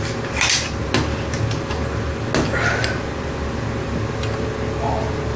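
A few sharp clicks and taps from a tape measure and pencil being handled against a level held on the wall. The loudest click is a little before the middle. A steady low hum runs underneath.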